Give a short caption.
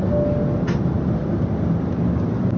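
Steady cabin noise of an Airbus A330-200 airliner in flight: a deep, even rush of airflow and engine noise. A few light clicks and knocks come through it.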